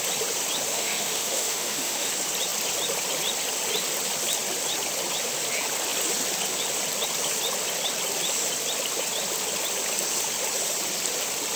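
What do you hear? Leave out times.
Shallow stream water flowing over rocks with a steady, unbroken rush.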